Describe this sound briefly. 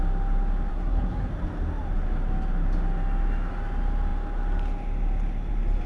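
Irisbus Citelis 18 articulated bus idling at a stop.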